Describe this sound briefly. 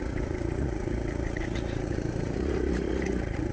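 Suzuki DR200's single-cylinder four-stroke engine running while the motorcycle is ridden.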